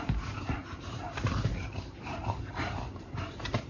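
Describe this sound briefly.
American Bully dogs panting and snuffling up close, in short irregular breaths, with shuffling on the bed.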